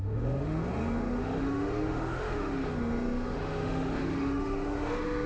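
2003 Ford Lightning's supercharged 5.4-litre V8 at full throttle, its pitch rising, dropping at the upshift into second about two seconds in, where the tyres chirp, then rising again before easing off near the end. Heard from inside the cab.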